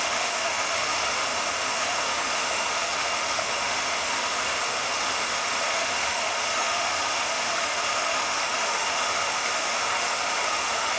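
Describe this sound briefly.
A steady, unchanging mechanical running noise: a constant hum with hiss over it.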